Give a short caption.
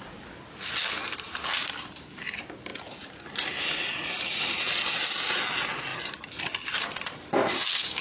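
Irregular bursts of scratchy rubbing and rasping.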